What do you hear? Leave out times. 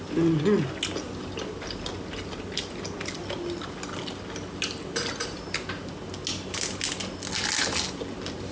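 Crunchy hard-shell corn tacos being bitten and chewed by two people.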